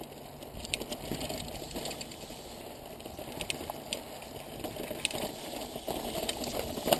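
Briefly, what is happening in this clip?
Mountain bike rolling slowly over a rocky dirt singletrack: a steady rumble of tyres and frame rattle, with scattered sharp clicks and knocks from the bike over rocks.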